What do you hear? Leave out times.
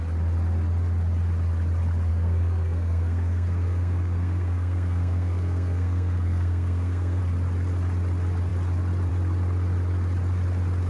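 A boat's motor running steadily under way, a deep even hum over a rushing noise of water and wind.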